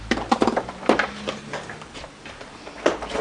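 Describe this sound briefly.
Footsteps over rubble and debris on a wooden floor: irregular crunching and clattering with a few sharp knocks.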